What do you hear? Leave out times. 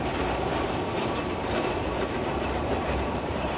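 CAF Urbos tram running through a street curve with a steady rolling rumble.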